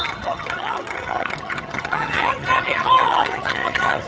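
Shouted voices from a soccer pitch, short high calls a couple of seconds in, over a low steady background of crowd noise.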